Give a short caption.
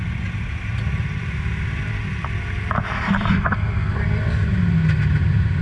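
Side-by-side UTV engine running at low speed, a steady low drone heard from inside the cab, with occasional knocks and rattles.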